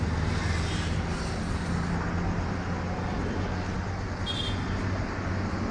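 Street traffic with a nearby motor vehicle engine running, a steady low hum. A short burst of noise near the end is the loudest moment.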